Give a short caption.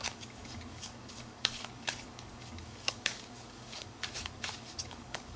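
A deck of oracle cards shuffled by hand, making a long run of quick, irregular crisp snaps and flicks as the card edges strike and slide past each other. A faint steady low hum sits underneath.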